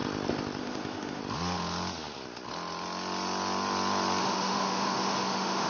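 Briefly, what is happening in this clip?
Craftsman string trimmer's small two-stroke engine running on its own after a fuel-line repair.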